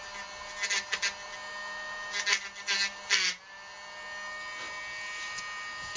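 Small handheld rotary tool running at a steady high whine, with several short bursts of grinding as its bit trims the ragged edge of a hole cut in flexible magnetic sheet.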